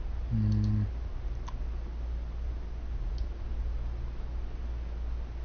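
A few sharp computer mouse clicks, spaced about a second or more apart, over a steady low hum.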